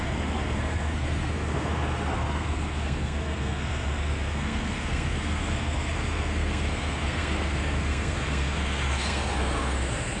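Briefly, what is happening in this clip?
Steady road and engine noise from inside a moving vehicle, a continuous low drone under an even rushing hiss.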